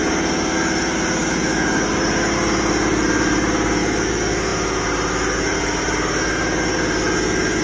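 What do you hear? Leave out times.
An engine idling steadily, swelling a little now and then without revving.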